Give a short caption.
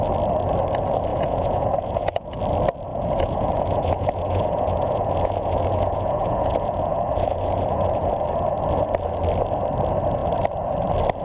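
Steady rush of wind over the microphone from a road bicycle descending at speed, with tyre noise on the asphalt.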